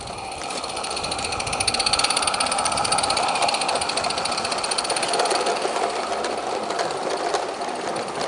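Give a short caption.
Garden-scale model trains running past on outdoor track: a fast, steady mechanical clatter that swells and fades.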